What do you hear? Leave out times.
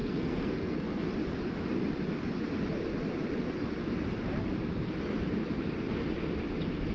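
Sea surf breaking and washing over breakwater rocks, with wind rumbling on the microphone.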